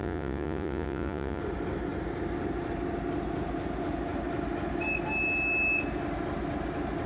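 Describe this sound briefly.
ČD class 749 'Bardotka' diesel locomotive's six-cylinder ČKD engine idling close by, a steady low throb with a steady hum.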